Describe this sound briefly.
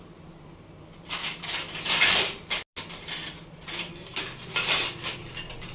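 Metal kitchen utensils clinking and rattling against each other in a dish rack as a hand rummages through them, in three bouts of clatter with short pauses between.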